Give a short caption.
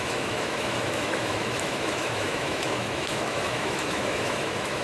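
Steady rain falling on wet dirt ground and into puddles, with single drops clicking now and then.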